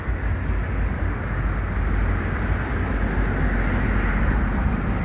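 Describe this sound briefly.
Steady outdoor background noise.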